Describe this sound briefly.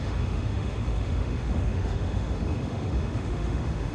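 City street at night.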